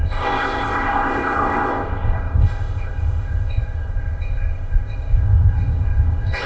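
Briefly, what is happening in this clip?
Nathan P5 air horn on a CN SD60 diesel locomotive sounding for a grade crossing as the train approaches.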